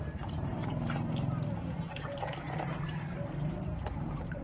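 Water scooped from a basin with a plastic dipper and poured over a wet dog, splashing and trickling back into the soapy water.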